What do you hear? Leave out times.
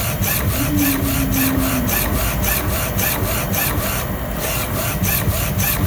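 UV flatbed printer running a print job, its printhead carriage and curing lamp shuttling across the bed.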